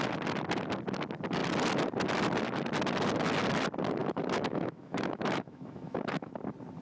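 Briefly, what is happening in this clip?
Wind buffeting the microphone on a ski boat under way, over the steady run of the boat's engine and the rush of its wake.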